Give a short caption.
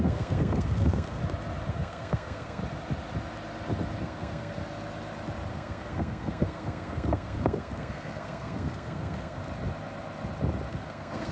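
Caterpillar 140H motor grader's diesel engine running as the machine drives slowly.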